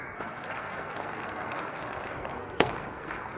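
Audience applauding in a table tennis hall, with one sharp knock of a table tennis ball being struck about two and a half seconds in.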